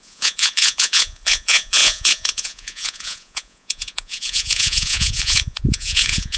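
A flat cleaning scraper rasped along the bars of a Bitty Big Q wire grill grate to clear off stuck bits: a quick series of short strokes, then a longer continuous scrape in the second half.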